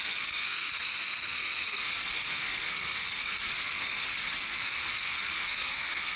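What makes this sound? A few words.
wind noise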